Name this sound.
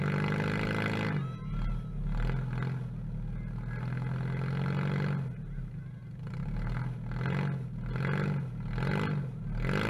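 car engine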